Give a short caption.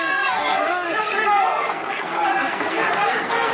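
Crowd of spectators talking and shouting encouragement to runners, with many voices overlapping.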